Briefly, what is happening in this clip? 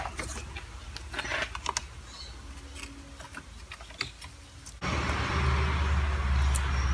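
Socket ratchet wrench worked back and forth on a car battery connection, its pawl clicking on each back-swing.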